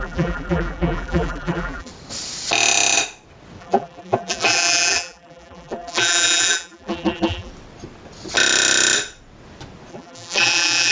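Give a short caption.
Pneumatic rivet gun back-riveting solid rivets through the stiffeners and aluminium skin of an RV-7 elevator.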